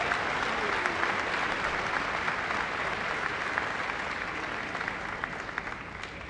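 Large audience applauding, fading away toward the end.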